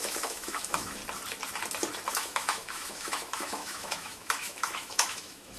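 Metal spoon stirring thick green pea and semolina idli batter in a bowl: a run of irregular scrapes and clicks of the spoon against the bowl, thinning out near the end.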